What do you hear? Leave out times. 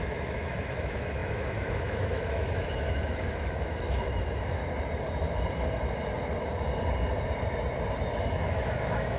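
Freight train's container and flat wagons rolling past close by.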